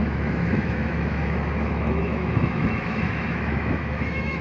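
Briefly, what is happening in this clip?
Steady rushing background noise with a low hum; no gunshot.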